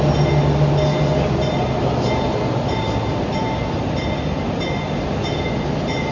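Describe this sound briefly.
Diesel work locomotives running as they slowly haul subway cars along yard track, the engine drone swelling and easing.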